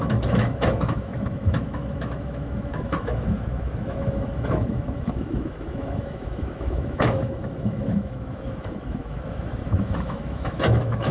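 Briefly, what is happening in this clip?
Kobelco SK200 hydraulic excavator's diesel engine running under load with a steady whine, and irregular sharp knocks and clanks as its bucket works among loose rocks.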